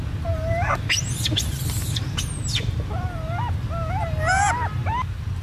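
Infant rhesus macaques cooing: a string of short, high calls, each rising and then falling in pitch, coming in quick clusters. A few sharp clicks sound between the calls about a second to two seconds in.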